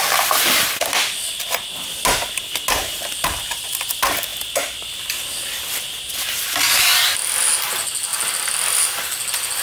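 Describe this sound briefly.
Steady high-pitched chorus of rainforest insects.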